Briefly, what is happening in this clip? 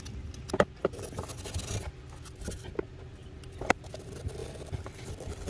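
Wire brush scrubbing old paint and grime off a motorcycle brake master cylinder body in scratchy bursts, with sharp clicks and taps of small metal tools against the part. A steady low hum runs underneath.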